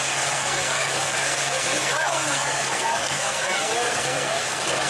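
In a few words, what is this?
tractor engine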